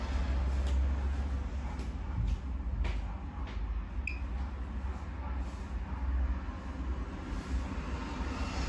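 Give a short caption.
Geiger counter ticking sparsely as it counts a rose quartz block held against it.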